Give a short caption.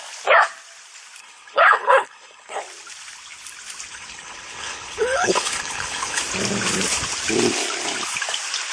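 Dogs barking.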